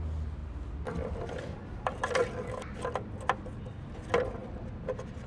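Plastic ball knocking around the tracks of an orange plastic cat tower-of-tracks toy as cats bat at it: a run of irregular, sharp plastic clicks and knocks, most of them in the middle.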